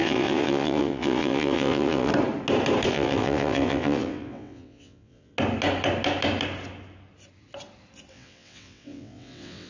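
Wooden mallet striking a wood chisel in quick repeated blows, about five a second, chopping out the waste from a half-lap joint. The blows stop about four and a half seconds in, start again for a shorter run a second later, then stop.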